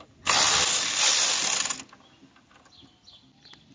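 Ratchet wrench running for about a second and a half, spinning out a 10 mm bolt during water pump removal.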